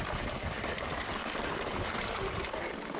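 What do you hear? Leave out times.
Mountain bike descending rocky singletrack at speed: tyres rolling and clattering over stone slabs and roots, the bike rattling with each impact, and wind rushing over the rider-mounted microphone.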